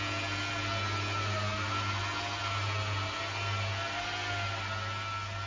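Steady machine hum with a faint whine that drifts slightly up and down in pitch.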